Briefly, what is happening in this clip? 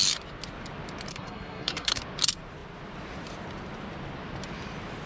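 Climbing gear and clothing scraping during a via ferrata climb: about seven short, loud rasps as the climber moves along the steel cable, over a steady rushing noise.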